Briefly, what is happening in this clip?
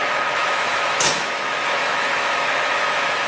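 Side-loading garbage truck standing with its diesel engine idling, a steady whirring hum with a faint whine.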